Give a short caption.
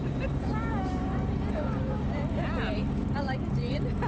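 Amphibious tour boat's engine running with a steady low hum, with passengers' voices talking over it.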